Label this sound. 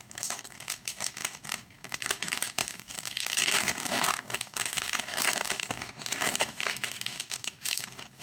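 card pack wrapper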